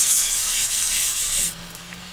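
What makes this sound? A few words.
whiteboard eraser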